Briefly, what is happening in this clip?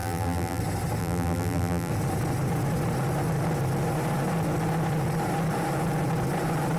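Small demonstration ramjet engine running steadily on a test stand.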